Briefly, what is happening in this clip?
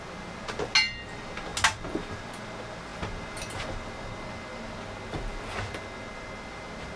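Clicks and clatter of handling a MIG welding torch over a steady hum.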